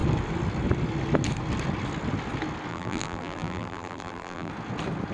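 Wind buffeting the microphone of a camera on a moving bicycle, a steady low rumble, with a few light clicks from the bike.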